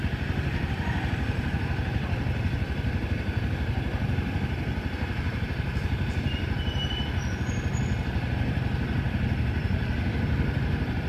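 Heavy engine running steadily, a constant low rumble with no change in speed.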